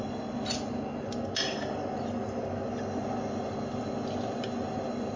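A metal spoon clinks against a glass bowl three times in the first two seconds, the last the loudest, while boiled raw-mango pulp is squeezed and scraped off the stones. A steady low hum runs underneath.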